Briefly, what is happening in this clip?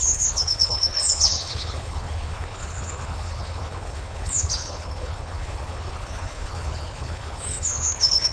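Songbirds singing in woodland: short songs of quick high whistles falling in pitch.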